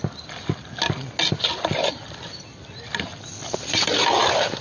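Metal ladle knocking and scraping against a clay pot while quail pieces are stirred and fried in oil: a string of irregular sharp knocks, with a longer, louder scrape about four seconds in.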